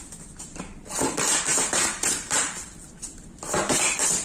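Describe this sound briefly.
Oracle card deck being shuffled by hand.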